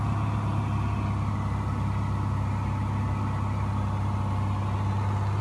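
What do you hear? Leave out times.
Piper Dakota's six-cylinder Lycoming O-540 engine and propeller droning steadily in flight, heard inside the cabin.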